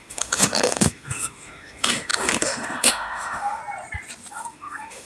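Handling noise as a phone is moved: sharp clicks and knocks with rustling, in two clusters, about half a second in and again around one and a half to two and a half seconds in.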